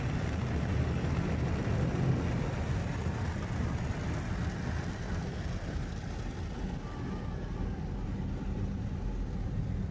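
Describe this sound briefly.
Automatic car wash heard from inside the car: water spraying over the glass and a large rotating brush scrubbing along the side of the car, muffled by the cabin.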